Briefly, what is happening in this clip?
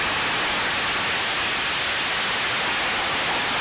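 Rocket engine exhaust noise from launches.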